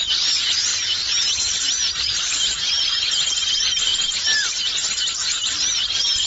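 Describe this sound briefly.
Bird-trapping lure recording of many small birds calling at once, a dense, restless chatter of short high chirps and twitters.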